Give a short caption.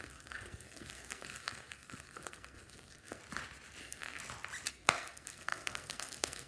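Crinkling and crackling of a thin clear plastic tub of tiny sprinkles being handled, with scattered sharp clicks.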